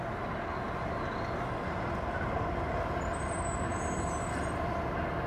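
GE ET44AH diesel-electric locomotive approaching, its engine rumble and a steady whine growing slowly louder as it nears.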